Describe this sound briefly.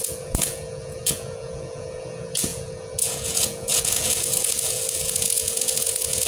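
Stick-welding arc from a MOSFET inverter welder set to 80 amps: several short crackles as the electrode is struck against the steel.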